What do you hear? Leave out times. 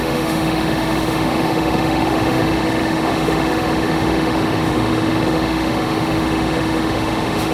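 Volvo EC220EL excavator's diesel engine running steadily with a constant hum while its hydraulic elevating cab is lowered.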